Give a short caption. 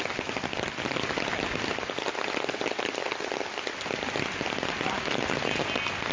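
Steady rain falling, the nearby drops heard as dense, irregular clicks.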